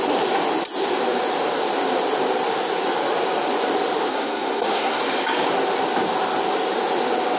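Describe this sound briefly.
Automated aluminium profile machining centre running with a steady hum.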